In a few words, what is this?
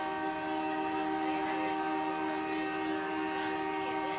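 train horn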